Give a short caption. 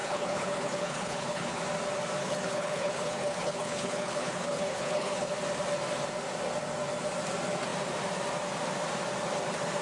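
Machinery running steadily with a constant hum, a single held tone over an even noise that does not change.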